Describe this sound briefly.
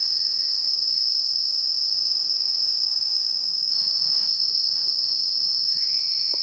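Steady, high-pitched drone of a forest insect chorus, running without a break. A few faint short chirps sound over it.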